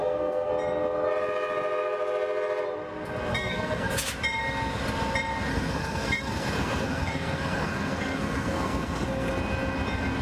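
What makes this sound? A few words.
passenger train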